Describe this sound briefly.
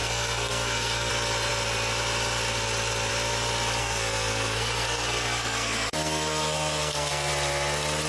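Brush cutter engine running at working speed, driving a rotary weeder attachment through dry soil.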